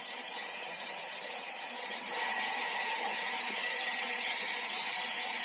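Sawmill saw machine running steadily, a loud continuous noise with a faint whine, changing slightly about two seconds in.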